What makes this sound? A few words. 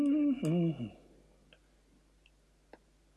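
computer keyboard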